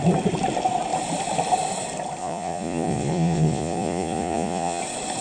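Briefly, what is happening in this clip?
Underwater sound of a scuba diver breathing through a regulator.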